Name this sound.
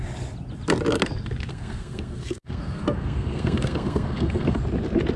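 tackle handling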